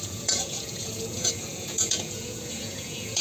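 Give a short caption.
Whole spices sizzling in hot oil in a steel kadai, with a metal spatula stirring and scraping against the pan.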